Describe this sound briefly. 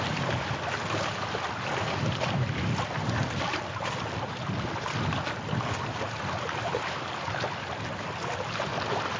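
Wind buffeting the microphone over small waves washing against the shore, a steady rumbling hiss that swells and eases unevenly.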